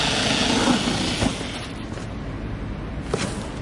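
Cordless electric cardboard cutter running and slicing through a corrugated cardboard box. The cut starts suddenly, is loudest for about a second and a half with a click near its end, then drops to a quieter steady noise.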